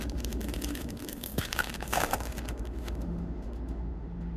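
A Topps baseball-card pack's foil wrapper crinkling as it is torn open by hand, loudest about two seconds in.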